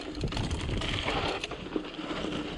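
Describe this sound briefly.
Btwin Rockrider 540S mountain bike ridden down a forest trail: tyres on dirt, with the bike rattling and knocking over bumps all the way, and wind noise on the microphone.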